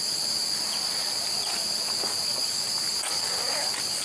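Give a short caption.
Steady high-pitched chorus of insects, with a few short clicks scattered through it.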